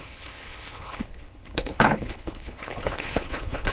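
Small plastic bag crinkling and crackling as it is handled and opened by hand, in irregular bursts that are loudest about two seconds in and again near the end.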